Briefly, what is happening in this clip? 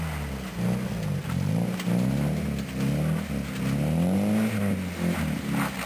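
Ford Sierra saloon engine revving up and down over and over as the car slides and spins on snow.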